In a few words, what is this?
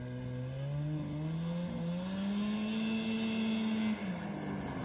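snowmobile engine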